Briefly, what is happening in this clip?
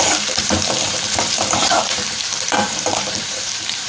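Chopped onions sizzling in hot sesame oil in a kadai.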